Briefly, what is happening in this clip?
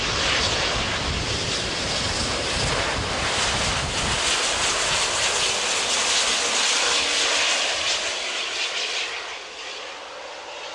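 Virgin Atlantic Airbus A350 jet airliner on the runway, its twin jet engines running loud with a deep rumble and a high hiss.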